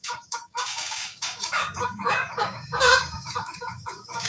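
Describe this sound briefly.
Domestic hens clucking, mixed with short crisp clicks of fresh okra being cut on a vili, a curved blade fixed upright in a wooden base.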